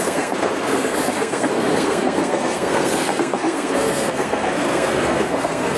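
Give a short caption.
Freight cars (boxcars, lumber-loaded centerbeam flatcars and covered hoppers) rolling past at close range: a loud, steady rumble and clatter of steel wheels on the rails.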